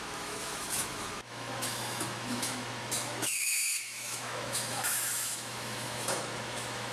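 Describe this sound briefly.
Automatic tube-film packing machine running.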